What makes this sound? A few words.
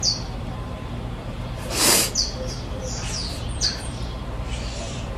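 sniffling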